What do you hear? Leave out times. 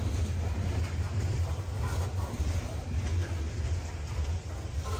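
Loaded coal hopper cars of a CSX train rolling past on the rails: a steady low rumble of steel wheels on track.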